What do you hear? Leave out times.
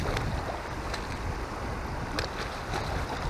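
Rushing creek water with splashing and sloshing as boots wade through a shallow mountain creek, with a few sharp splashes or knocks. Late on, a brief wordless vocal exclamation rises and falls over the water.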